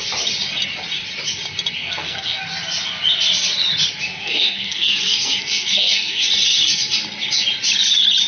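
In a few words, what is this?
budgerigar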